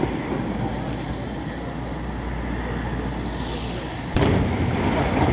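Aerial firework shell bursting with one sharp bang a little over four seconds in, trailing off in a rumbling echo, over a steady low background rumble.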